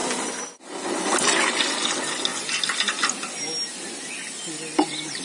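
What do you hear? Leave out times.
Tea bubbling in a pot on a portable gas stove as milk is poured in.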